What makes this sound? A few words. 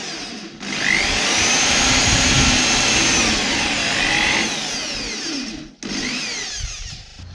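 electric drill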